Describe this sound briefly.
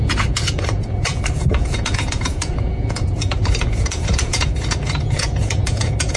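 Rapid small metallic clicks and ticks of a screwdriver backing out long screws from an Autolite 2100 carburetor, with loose metal parts clinking as they are handled. A low steady hum runs underneath.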